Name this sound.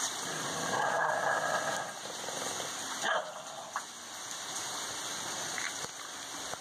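dog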